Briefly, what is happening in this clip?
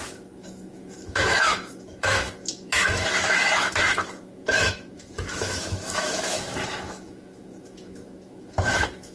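Metal spoon stirring thick candy with pecans in a stainless steel pot: stretches of scraping against the pot, broken by sharp clinks and knocks of the spoon on the metal.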